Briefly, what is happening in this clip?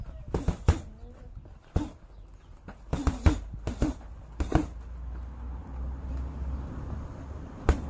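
Boxing gloves punching a heavy punching bag.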